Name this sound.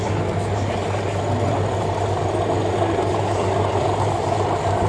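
model locomotive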